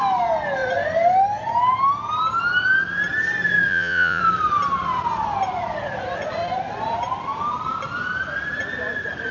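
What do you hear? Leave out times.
Emergency vehicle siren on a slow wail, loud and close.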